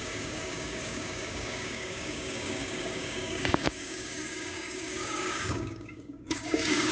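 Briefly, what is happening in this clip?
Water rushing and churning in a 2012 Jacuzzi Perfecta toilet's tank as it flushes and refills.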